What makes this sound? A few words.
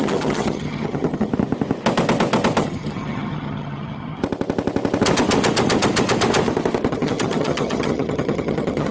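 machine gun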